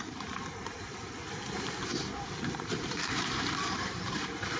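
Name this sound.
dry leaves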